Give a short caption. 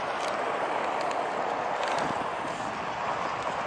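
Open-square city ambience.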